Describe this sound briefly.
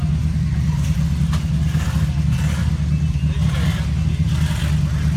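Off-road buggy's engine running under load as it drives up a dirt hill: a loud, steady, low drone.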